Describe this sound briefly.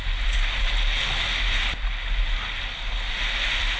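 Wind buffeting a helmet-mounted action camera's microphone while a downhill mountain bike runs fast over a gravel and dirt trail: a heavy low rumble with a steady hiss of tyres on loose ground.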